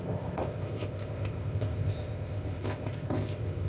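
Items being taken out of a bag and handled: a few scattered clicks and rustles, the sharpest about half a second in, over a steady low hum.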